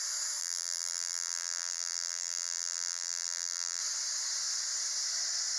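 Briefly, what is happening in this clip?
Cutting torch cutting through the steel plate that held a trailer jack.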